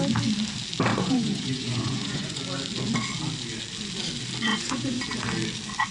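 Grilled chicken sizzling on cast-iron sizzler plates, with clicks of a metal fork and tongs against the plates: a sharp one about half a second in and a few more near the end.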